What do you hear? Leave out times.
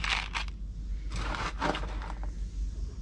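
Orchid bark and perlite potting mix crunching and rustling in a plastic pot as it is pressed and pushed around seedling roots, in a few short scrapes over a low steady hum.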